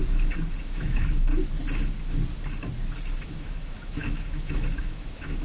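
Water rushing along a Laser sailing dinghy's hull under way, with irregular slaps of small waves against the hull and a steady low wind rumble on the boat-mounted microphone.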